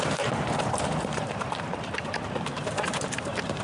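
Quick footsteps of sneakers on stone paving: irregular sharp taps and scuffs, loudest at the start and growing fainter as the walker moves away.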